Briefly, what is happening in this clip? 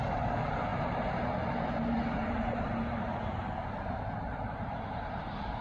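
Heavy semi-trailer truck passing close and driving away, its engine and tyre noise fading steadily.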